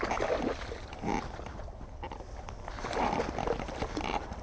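Hooked largemouth bass thrashing and splashing at the water's surface as it is played in to the bank. The splashes come in bursts, at the start and again about three seconds in.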